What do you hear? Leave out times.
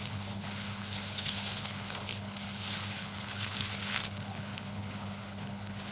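Crinkling and rustling of thin strips of shiny tape being handled and wound around the head, with scattered small clicks, over a steady low electrical hum.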